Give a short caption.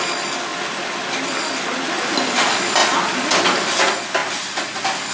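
Abalone congee simmering in a stainless steel saucepan with a steady hiss.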